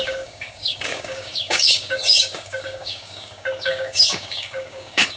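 Small birds chirping faintly and repeatedly in short, quick calls, with a couple of sharp clicks in the second half.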